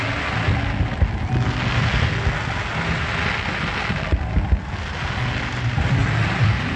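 Fireworks display going off: rapid low thuds of launches and bursts under a crackling hiss that swells and eases, dipping briefly about four and a half seconds in.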